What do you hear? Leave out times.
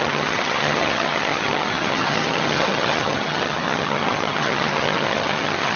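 Gentle sea surf: small waves breaking and washing up a sandy beach in a steady, continuous rush.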